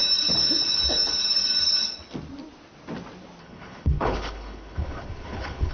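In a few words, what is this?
school bell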